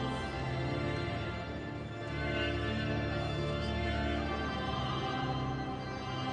Fragment of a mass in de Cathédrale de Notre Dame (4). Binaural recording.